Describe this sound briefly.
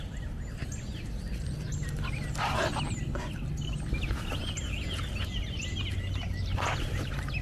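Birds chirping and twittering on and off over a steady low rumble.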